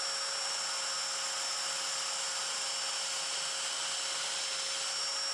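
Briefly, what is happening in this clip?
Festool Domino joiner running with its dust extractor, a steady high motor whine over the rush of suction.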